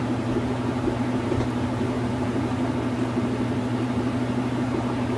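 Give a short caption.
Steady low electrical hum with an even hiss: the background noise of a running machine or appliance.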